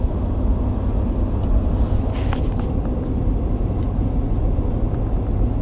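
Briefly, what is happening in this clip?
Car driving, heard from inside the cabin: a steady low rumble of road and engine noise.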